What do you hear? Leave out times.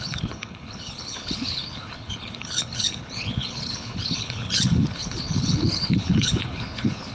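Birds chirping in the trees.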